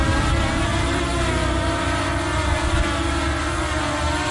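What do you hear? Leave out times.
Ferietelf Wing-12 quadcopter drone's four propellers and motors buzzing in flight, a steady multi-tone whine whose pitch wavers slightly as the drone adjusts.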